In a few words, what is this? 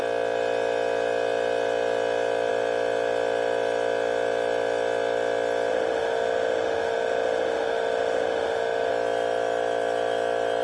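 air compressor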